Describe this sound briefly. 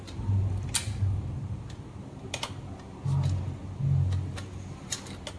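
Small clicks and light knocks of a screw and metal rear-rack parts being handled and fitted on an e-bike frame, scattered irregularly, with a few dull low thumps.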